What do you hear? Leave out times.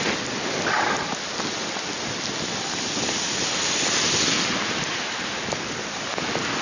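Heavy rain and spray from wet tarmac as a bicycle rides through a downpour, a steady hiss of rain and tyre spray.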